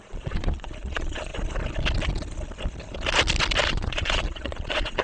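Hurricane wind buffeting the nest camera's microphone: a deep gusting rumble with crackling taps, swelling into its strongest gust about three seconds in.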